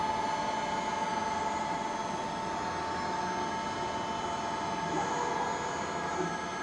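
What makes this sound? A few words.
CNC milling machine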